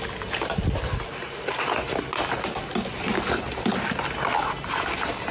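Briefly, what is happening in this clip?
Handling noise: irregular light clicks, scrapes and rustles as a smartphone and clothing are moved in the hand.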